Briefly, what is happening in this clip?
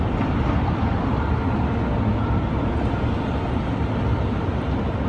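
Steady rumble of city street traffic, with a faint steady high hum running through it.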